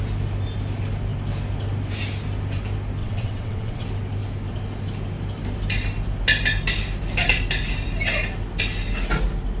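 Kitchen clatter of metal utensils, trays and dishes: a run of sharp clinks and knocks in the second half, over a steady low hum.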